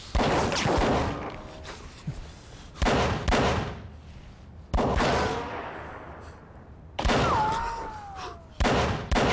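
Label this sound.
gunshot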